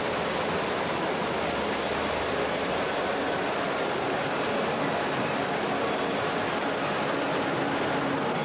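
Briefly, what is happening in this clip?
Steady, even rushing noise of riding in an open-sided monorail car: wind and the train's running noise, unchanging in level.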